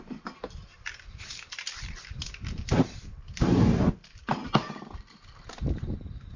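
Scattered knocks and rustles of paper sheets being handled and pressed on the work surface, with a loud whoosh about three seconds in as spray-paint fumes on the paper catch fire and flare up.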